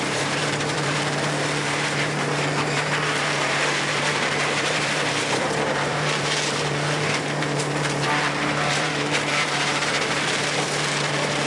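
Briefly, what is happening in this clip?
Farmhand tub grinder's hammer mill grinding up wooden pallets, powered by its Allis-Chalmers turbo-diesel engine: a steady engine hum under continuous crackling and splintering of wood.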